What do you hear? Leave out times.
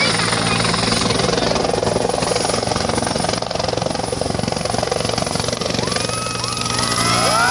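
Helicopter flying close by: the turbine's steady high whine over the constant noise of the engine and rotor.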